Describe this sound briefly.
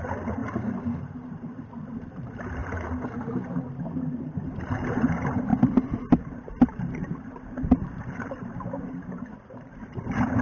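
Scuba breathing heard underwater.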